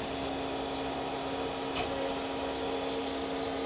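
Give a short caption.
FDM 3D printer running a print: a steady hum from its fans and motors, with a couple of faint brief changes as the print head moves.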